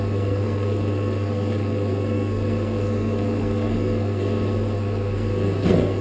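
Electric potter's wheel running with a faint, steady low hum.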